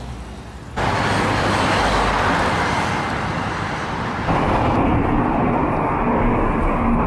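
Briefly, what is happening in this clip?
Road traffic noise.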